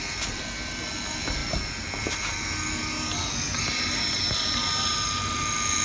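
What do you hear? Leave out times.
Brass HOn3 model GE 50-ton diesel locomotive running under power: the whine of its can motor and heavily reduced gearing driving through universal joints, with its wheels rolling on the rails.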